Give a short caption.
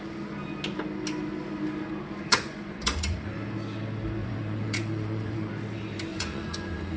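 Metal hand tools clinking against metal brackets under a car.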